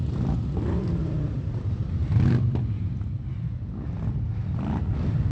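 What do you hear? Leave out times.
A column of motorcycles, mostly Harley-Davidson V-twin cruisers and baggers, riding off one after another.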